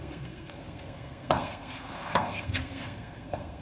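Chalk on a blackboard as a number is written: a few faint taps and short scrapes, mostly in the second half.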